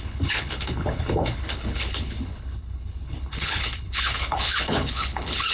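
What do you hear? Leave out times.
A snake cleaning brush pushed and pulled through a brass trombone slide tube under soapy water.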